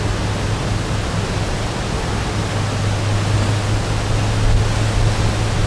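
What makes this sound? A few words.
wind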